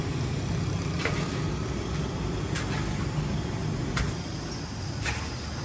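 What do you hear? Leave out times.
Steady low rumble of a large gas burner firing under a steel cooking pot.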